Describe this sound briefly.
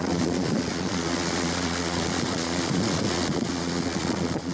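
Wind buffeting the microphone and the rush of the wake along the hull of a boat under way, over a steady low drone from its engines.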